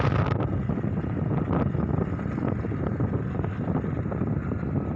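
Wind buffeting the microphone of a phone riding on a moving two-wheeler, over the steady low rumble of its engine and tyres on the road.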